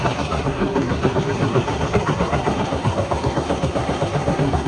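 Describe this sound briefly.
Tata Hitachi EX200 Super tracked excavator's diesel engine running while the operator works the boom and bucket, with a fast, even throb.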